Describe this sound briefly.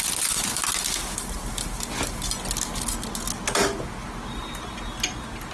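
Pioneer RT-909 reel-to-reel tape deck clicking and ticking.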